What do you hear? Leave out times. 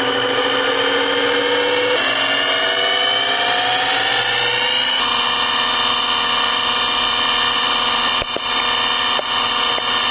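CNC turn-mill machining centre spinning a steel crankshaft while a turning tool cuts it.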